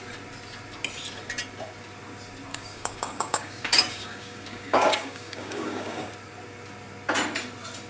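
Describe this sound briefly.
Metal fork clinking and scraping against a stainless steel saucepan and a ceramic bowl as food is scooped across, in a string of separate short clinks and scrapes.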